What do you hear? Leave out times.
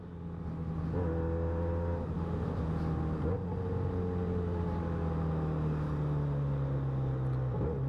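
Benelli 302S motorcycle's 300 cc parallel-twin engine under way, its note rising and falling repeatedly as the rider accelerates and eases off, with brief breaks at gear changes.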